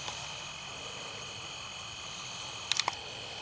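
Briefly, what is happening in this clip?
A steady high-pitched drone of several even tones over a low hum and hiss, broken by a few sharp clicks of a handheld camcorder being handled.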